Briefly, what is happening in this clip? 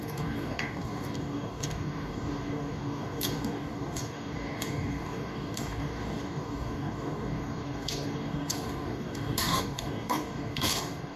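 Eating sounds: scattered small clicks of chewing.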